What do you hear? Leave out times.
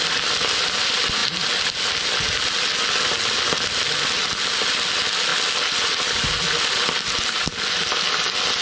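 Metal spatula scraping and tapping round a large iron wok as sliced onions fry in oil, with an uneven sizzle.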